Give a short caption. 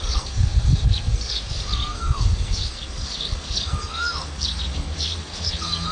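Birds calling.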